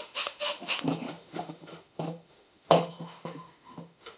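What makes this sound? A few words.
power tool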